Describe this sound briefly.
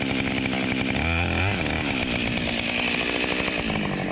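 Two-stroke chainsaw running at high revs in a cut, its pitch wavering under load.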